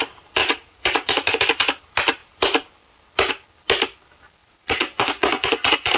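Keys of a Logitech MK235 wireless keyboard pressed by hand to let their noise be heard. Single keystrokes come spaced apart at first, then after a pause of about a second a quick run of keystrokes follows. They are far from silent but not really loud.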